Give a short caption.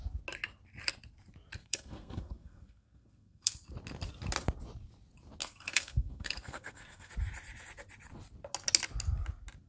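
Coloured pencils scratching on paper in short spells as sprinkles are drawn on, with scattered light clicks and knocks of pencils being picked up and set down on a table.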